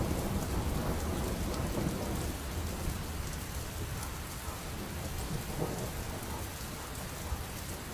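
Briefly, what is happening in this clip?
Thunderstorm: steady rain with rolling thunder.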